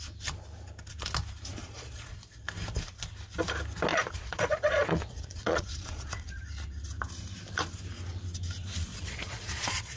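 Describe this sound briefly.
Hands fitting new rubber O-rings onto a plastic oil filter housing cap: scattered clicks, taps and rubbing.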